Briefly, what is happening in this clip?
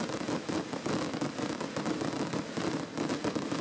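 Fireworks display: a dense, continuous barrage of crackling and banging from many shells bursting at once.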